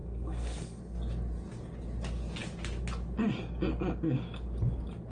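Eating at the table: soft wet clicks and smacks of chewing and of fingers handling seafood, over a steady low hum. About three seconds in, a brief wavering murmur of her voice.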